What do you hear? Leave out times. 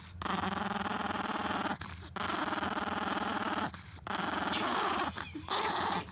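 Chihuahua growling over a stuffed toy it is tugging at, in long steady growls broken by brief pauses.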